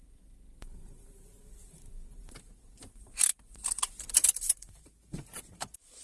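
Car interior with the engine rumbling low, then a run of sharp ratcheting clicks as the handbrake lever is pulled up, and a clunk as the inside door handle is pulled to open the door. The low rumble cuts off suddenly near the end.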